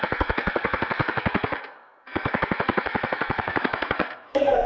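Airsoft gun firing on full auto in two long bursts of about two seconds each, with a short pause between them, at roughly fifteen shots a second.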